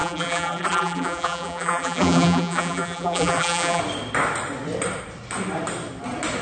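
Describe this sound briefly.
Table tennis rally: a quick run of sharp clicks as the celluloid/plastic ball strikes paddles and the table.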